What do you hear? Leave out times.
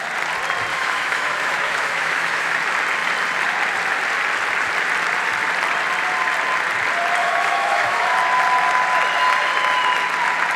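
Audience applauding, with scattered cheers and whoops over the clapping.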